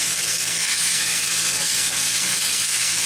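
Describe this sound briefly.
New York strip steaks frying in a hot oiled pan with garlic and collard greens, sizzling steadily. Occasional clicks of metal tongs against the pan as the steaks are turned.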